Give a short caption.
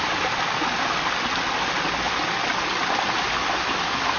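Creek water spilling down the stepped spillway of a small dam, a steady splashing rush of running water.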